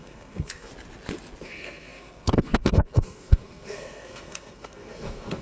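Honda CBR1000F engine being worked out of its frame, with a few clicks and then a quick run of sharp knocks and clanks about two and a half seconds in, the loudest part. Breathing from the effort can be heard between them.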